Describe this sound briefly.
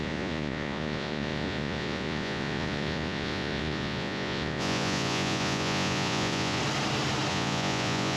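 Snowmobile engines running steadily while riding over snow, with track and wind hiss.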